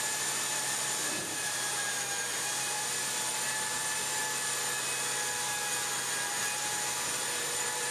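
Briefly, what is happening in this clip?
Steady running noise of aircraft machinery on the flight line: a hiss with several steady whining tones.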